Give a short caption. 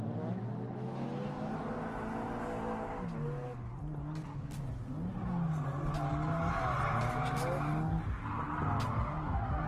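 Nissan 180SX drift car's engine revving hard, its pitch climbing and dropping over and over as the throttle is worked through a drift run, with the rear tires squealing and skidding under it.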